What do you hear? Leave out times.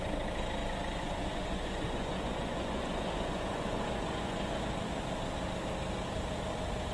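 Turbo-diesel engine of a Renault Master van idling steadily.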